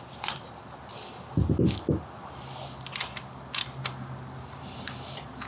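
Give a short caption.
Small spray foam gun parts being handled and fitted in nitrile-gloved hands.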